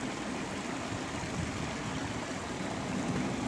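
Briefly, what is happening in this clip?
Water running over rocks in a garden stream: a steady rushing.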